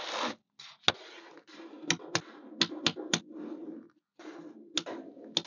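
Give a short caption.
Magnetic balls being handled.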